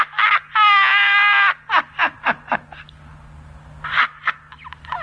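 High-pitched squawking calls: a few short yelps, one long held note about a second in, then a quick run of short falling calls, and two more short calls near the end.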